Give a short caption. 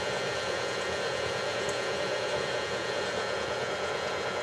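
KitchenAid stand mixer running steadily at an even speed, its flat beater creaming butter and sugar in a steel bowl.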